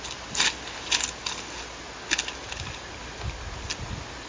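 Footsteps crunching on dry crop stubble and dead leaves: a few sharp, irregular crackles over a faint low rumble.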